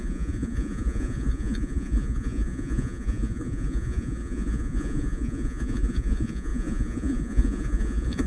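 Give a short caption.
Steady low rumble of wind buffeting a bike-mounted camera and mountain bike tyres rolling over a rough, snow-patched dirt track.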